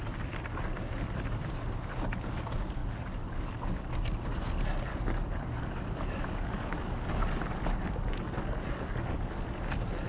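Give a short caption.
Wind buffeting an action-camera microphone on a moving mountain bike, with the tyres crunching over a rocky dirt trail and scattered knocks and rattles from the bike and camera mount.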